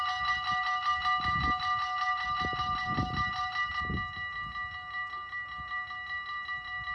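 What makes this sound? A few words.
crossing bell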